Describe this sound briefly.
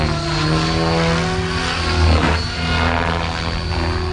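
Electric RC helicopter (Oxy5 on 6S, XNova 4025 motor, SAB 570 mm blades) in aerobatic flight, its rotor blades whirring with a motor whine. The pitch sways up and down as it swoops and changes direction.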